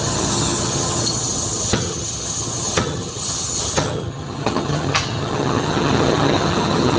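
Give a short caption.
Steel fuel-injector parts knocking and clacking several times as they are handled and set down on a wooden board, against a steady background hum of machinery.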